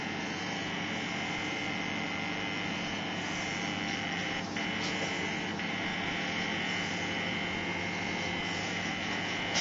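Steady electrical buzz with a mains hum underneath, a homemade RF detector responding to a running microwave oven's leakage; a couple of faint clicks about halfway and near the end.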